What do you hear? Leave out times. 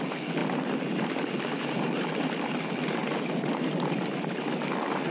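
Steady wind noise on the microphone over the rolling rumble of mountain-bike tyres on a gravel road.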